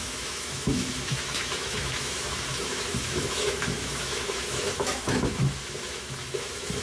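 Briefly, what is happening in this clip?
Chopped onions and white bella mushrooms sizzling in butter in a frying pan as they sweat down, stirred with a silicone spatula that scrapes and now and then taps against the pan.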